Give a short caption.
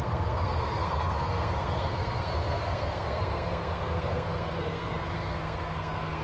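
Boeing 737 jet engines running as the airliner rolls along the runway, with a steady low rumble underneath.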